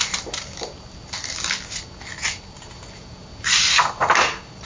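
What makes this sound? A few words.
paper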